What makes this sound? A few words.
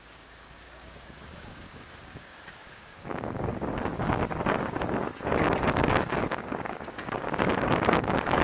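microphone noise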